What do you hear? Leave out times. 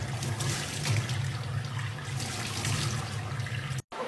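Water running from a tap into a stainless steel sink and splashing over a young chimpanzee being bathed, louder a few times as it puts its hands into the stream, over a steady low hum.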